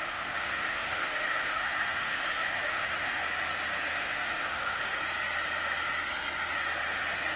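A 300-watt heat embossing tool (a small heat gun) running, its fan blowing hot air in a steady hiss with a faint high whine, over wet acrylic paint. It is switched off abruptly at the very end.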